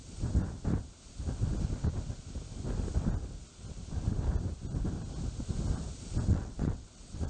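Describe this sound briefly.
Wind gusting across the microphone.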